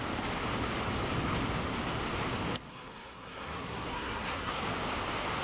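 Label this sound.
rain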